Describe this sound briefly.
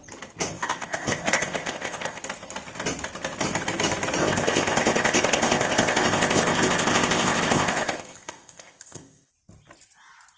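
Domestic straight-stitch sewing machine stitching a seam in cotton blouse fabric, a fast, even clatter of needle strokes.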